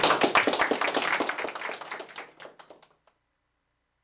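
Audience applause, many hands clapping at once, fading away a little over three seconds in.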